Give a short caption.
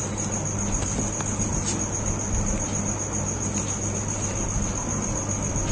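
A cricket trilling steadily, one high-pitched pulsing tone, over a low steady hum, with a few faint clicks.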